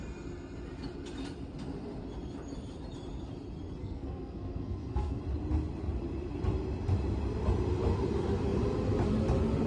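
Blue-and-cream 115-series electric train pulling out. Its motors whine and rise in pitch as it gathers speed, over a rumble of wheels on the rails that grows steadily louder.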